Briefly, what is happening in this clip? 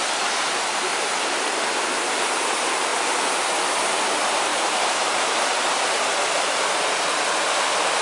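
Trevi Fountain's water cascading over its rock ledges into the basin: a steady, even rush of falling water.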